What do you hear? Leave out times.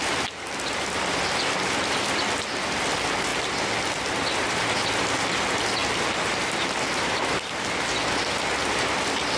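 Steady rain falling, with drops pattering on a surface.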